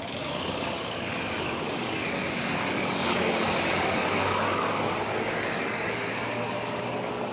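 A road vehicle passing close by, its engine and tyre noise swelling to a peak about halfway through and then fading, with a low engine hum lingering afterwards. No horn is sounded.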